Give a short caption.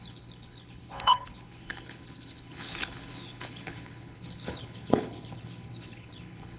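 Songbirds chirping and singing over a low steady hum.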